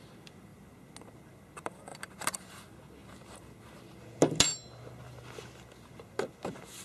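Metal clinks and knocks from handling a chainsaw: the chain and bar rattle and a hand tool taps against them. There are a few small clicks, then one louder clank about halfway through that rings briefly, then more clicks near the end.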